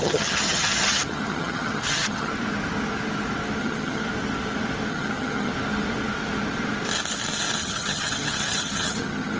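Electric arc welding on steel: the arc's hiss runs for about the first second, flares briefly about two seconds in, then stops and strikes again about seven seconds in for about two seconds. A steady low hum carries on between the welds.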